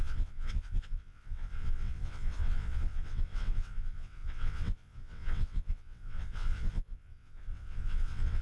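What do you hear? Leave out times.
Scott Gambler 720 downhill mountain bike ridden fast down a dirt trail: a constant low rumble of wind and tyres on dirt, broken by many sharp rattles and knocks from the bike over bumps and rocks. A buzzing hum comes and goes throughout.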